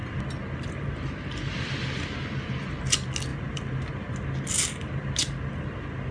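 Close-up eating sounds: a person eating prawns with her fingers, with a few short wet lip smacks and a breathy suck as she works the meat from the shells. A steady low hum runs underneath.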